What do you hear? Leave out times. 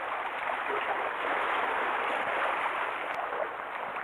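Sea water washing steadily against a rocky shore.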